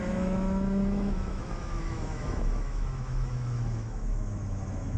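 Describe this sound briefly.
Rotax Max Evo 125cc two-stroke kart engine heard onboard at racing speed, its pitch climbing as it accelerates along each straight and dropping as the driver lifts off for the corners, several times over.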